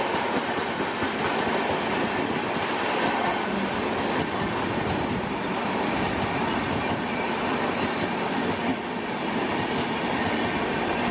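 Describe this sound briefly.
Passenger coaches of an express train running past on the track, with a steady loud rumble of wheels on rail and the clickety-clack of the wheels going over rail joints.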